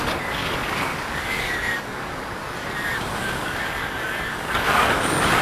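Wind rushing steadily over a hand-held camera's microphone during a tandem paraglider flight, swelling slightly about five seconds in.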